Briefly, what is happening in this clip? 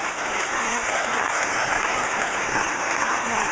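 A large audience applauding, a dense, steady clapping that goes on without a break.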